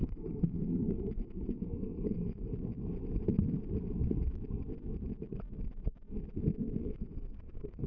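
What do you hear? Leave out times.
Steady low rumble of underwater noise picked up by a submerged camera, with water moving against the housing and no clear animal calls.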